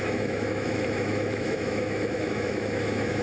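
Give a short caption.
Fishing boat's engine running steadily at speed, a constant hum over the rush of water churned up in its wake.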